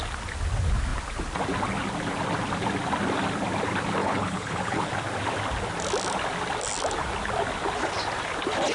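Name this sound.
creek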